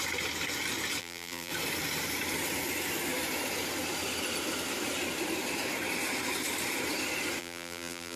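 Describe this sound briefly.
Kubota DC-105X combine harvester's diesel engine and threshing gear running steadily under load as it cuts rice.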